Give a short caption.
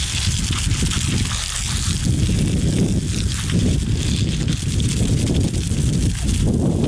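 Garden hose spray nozzle hissing and splashing water onto muddy cassava roots and concrete, washing the mud off. Heavy, gusting wind rumbles on the microphone throughout.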